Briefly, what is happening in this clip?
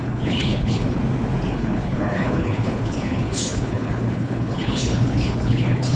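Handling noise as a phone and its frosted clear plastic case are handled: a few brief scratchy rustles over a steady low hum.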